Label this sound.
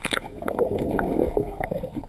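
water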